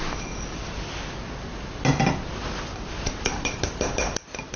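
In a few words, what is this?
whisk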